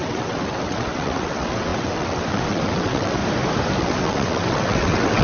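Fast glacial meltwater stream rushing steadily over rocks and around a stuck vehicle, getting a little louder near the end.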